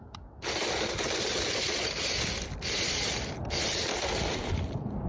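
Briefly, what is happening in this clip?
A toy remote-control Toyota Land Cruiser drives over dry, cracked dirt, its electric motor and gears running in repeated bursts of throttle.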